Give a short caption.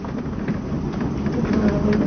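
Tram running slowly along street track, heard from inside the car: a steady running rumble with scattered light clicks of the wheels on the rails.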